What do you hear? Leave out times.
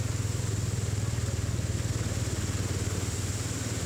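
A motorcycle engine running steadily through flood water on a road, with a constant rush of splashing water.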